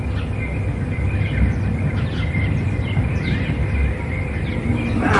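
Small birds chirping with short high notes over a steady high trill and a faint low rumble. About five seconds in, a sudden loud burst of rapid wing flapping starts as a black crow takes off.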